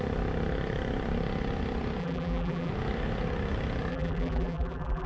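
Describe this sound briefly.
Busy city street traffic heard from a moving bicycle: small engines of motorbikes, a tuk-tuk and a motorcycle tricycle run nearby over a steady low rumble of road noise.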